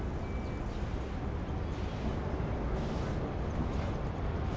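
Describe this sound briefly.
Jet airliner engines rumbling on approach to land, a steady low noise that grows slowly louder.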